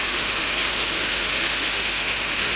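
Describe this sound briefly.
An OO-gauge model train runs on the layout track: a steady hiss with a few sharp clicks from the wheels and motor.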